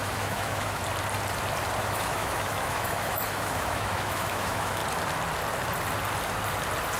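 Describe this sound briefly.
Shallow creek running over stones: a steady rush of flowing water.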